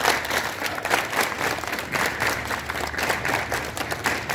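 A group of schoolchildren clapping their hands, many quick claps overlapping into a continuous patter.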